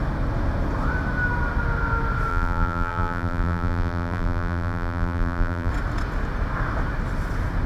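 Steady low rumble of vehicles running at the scene, with a faint thin tone that comes in about a second in and slides slightly down in pitch before fading.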